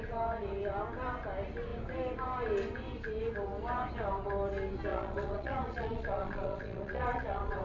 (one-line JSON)
{"title": "北投區桃源里, Taipei City - Temple festivals", "date": "2014-02-21 20:50:00", "description": "Temple festivals, Beside the road, Traffic Sound, Fireworks and firecrackers, Chanting, Across the road there is Taiwan Traditional opera\nPlease turn up the volume\nBinaural recordings, Zoom H4n+ Soundman OKM II", "latitude": "25.14", "longitude": "121.49", "timezone": "Asia/Taipei"}